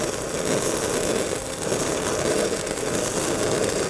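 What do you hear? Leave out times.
1/8-inch 6010 stick-welding arc running at 75 to 80 amps on a pipe root, a steady harsh crackle. The rod is held too far from the joint and whipped out (long arcing and flaring), throwing spatter and eating away the keyhole.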